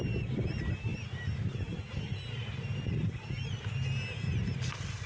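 A large flock of gulls and shorebirds calling: many short, overlapping high calls, over an uneven low rumble, with one sharp click near the end.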